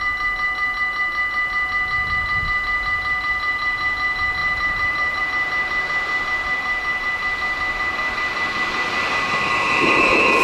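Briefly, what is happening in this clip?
Level-crossing warning bells ringing steadily.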